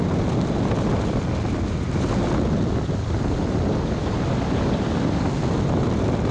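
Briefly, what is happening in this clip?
Wind rushing over the microphone of a camera mounted on a hang glider in flight: a loud, steady rush of airflow.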